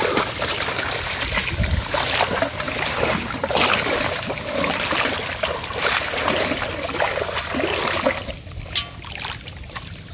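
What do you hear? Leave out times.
Water splashing as a person wades through shallow, weed-choked water, in three long stretches separated by two short quieter pauses.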